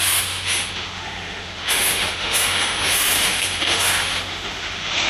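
A plastic bag rustling in a run of repeated bursts as it is handled and opened.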